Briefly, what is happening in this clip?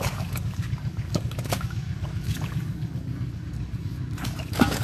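Hands sloshing and squelching through shallow muddy water while grabbing fish, with frequent sharp splashes and slaps.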